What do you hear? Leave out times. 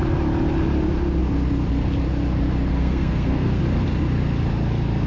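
Motorcycle engine running at a steady pace while riding on a dirt track, mixed with a constant low rumble of wind and road noise.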